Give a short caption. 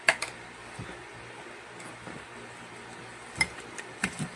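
Scattered light clicks and taps of a plastic spatula, a plastic clay tub and a small glass cup knocking together as kinetic sand clay is handled and scraped into the glass. There are about half a dozen separate taps.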